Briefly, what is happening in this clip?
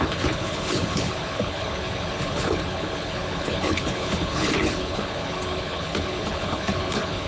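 Cardboard box being handled and opened on a wooden bench: scattered taps, knocks and scrapes of cardboard.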